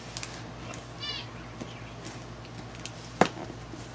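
Scissors slitting the packing tape on a cardboard box, with small clicks and scrapes and one sharper snap about three and a half seconds in. A short high chirp sounds about a second in.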